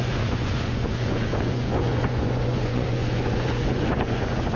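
Bass boat's outboard motor running steadily with a constant low hum, under heavy wind buffeting the microphone.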